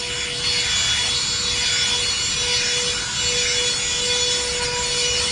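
Handheld cordless vacuum cleaner running with a steady high whine, its nozzle rubbing and sucking along a nylon tent floor in repeated strokes that swell and fade about once a second.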